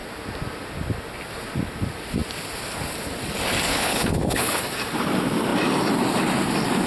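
Wind buffeting the microphone in gusts, then a swelling hiss of skis sliding over packed snow as a skier passes close by about halfway through. The loudest moment is a gust about four seconds in, and the hiss carries on afterwards.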